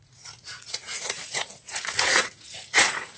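Scissors cutting through a padded paper mailer envelope: a run of crisp snips with crinkling of the paper, starting about half a second in.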